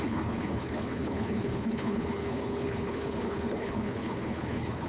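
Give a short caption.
Cummins ISC diesel engine of a 1999 NovaBus RTS transit bus running steadily, heard from inside the bus cabin.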